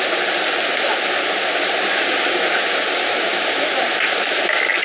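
Digging tools striking soil and stones in scattered knocks, with a quick cluster of strikes near the end, over a steady rushing noise.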